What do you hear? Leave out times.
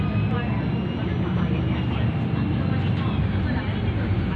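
Steady low rumble of a city bus's engine and road noise heard from inside the cabin.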